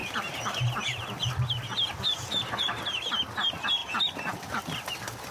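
A crowd of ducklings peeping: many short, high chirps overlapping, several a second, without a break.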